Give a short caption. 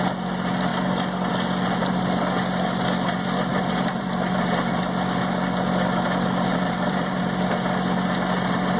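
Small gold concentrator running: a steady motor hum with water pouring from its spout into a tub.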